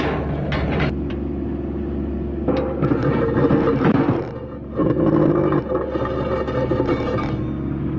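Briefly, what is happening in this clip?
Tracked excavator's diesel engine running steadily while the machine carries a set of skid steer pallet forks.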